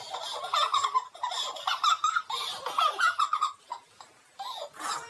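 Two boys laughing hard in high-pitched, choppy fits that break off and restart, with a short lull about four seconds in.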